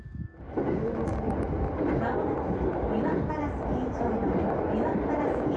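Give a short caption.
JR Joetsu Line local train heard from inside the carriage.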